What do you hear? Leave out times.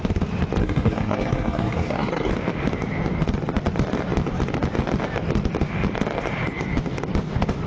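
A dense, continuous barrage of aerial fireworks: shell bursts and crackle follow one another without a break.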